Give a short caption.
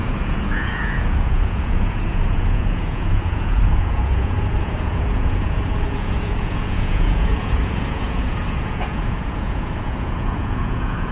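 Steady city street ambience: road traffic running past as a continuous low hum.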